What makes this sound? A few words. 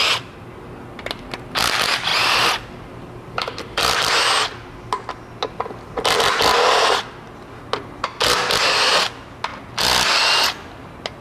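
power tool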